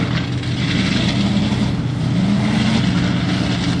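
Engine of a lifted pickup mud truck running at a steady pitch as it drives through a mud pit.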